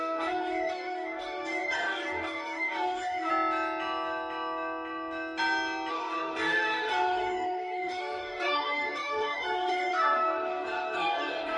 Les Pinces, Pl. de la République, Tourcoing, France - Église St-Christophe - Tourcoing - Carillon
Église St-Christophe - Tourcoing
Carillon
Maitre carillonneur : Mr Michel Goddefroy